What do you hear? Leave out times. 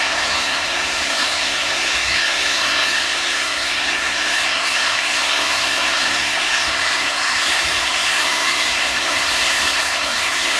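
Radio-controlled model J-10 jet flying past overhead, its engine giving a steady rushing whine whose pitch bands drift slowly up and down as it passes.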